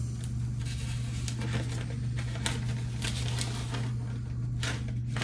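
Book pages being leafed through while searching for a passage: a few short, crisp paper rustles over a steady low hum.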